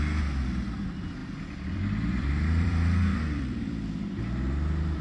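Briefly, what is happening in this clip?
Engine of a remote-controlled Kawasaki Mule utility vehicle running as it drives.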